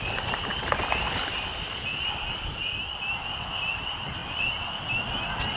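Chorus of spring peepers: many short rising peeps overlapping without a break, with a few scattered higher bird chirps and a low rumble underneath.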